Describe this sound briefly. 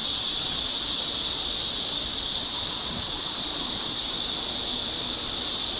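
A chorus of cicadas, a continuous high buzzing drone that holds steady without pause.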